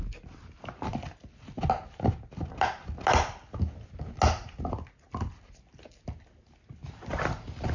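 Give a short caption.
A dog gnawing and crunching on a lamb bone: groups of sharp cracks and clicks with quieter pauses between.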